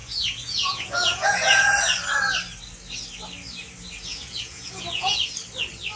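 A rooster crows once, about half a second in, over a steady run of short, high, falling chirps that repeat several times a second.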